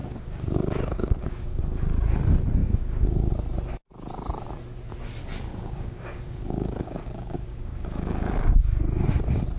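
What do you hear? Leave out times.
Domestic cat purring close to the microphone.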